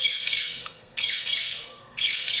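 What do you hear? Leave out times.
Budgerigar squawks.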